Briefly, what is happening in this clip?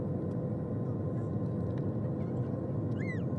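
Jet airliner cabin noise on final approach: a steady roar of engines and rushing air with a steady hum.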